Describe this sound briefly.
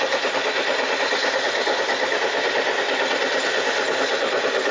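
LNWR Coal Tank 0-6-2T steam locomotive hauling a train, its rapid exhaust beats growing steadily louder as it approaches.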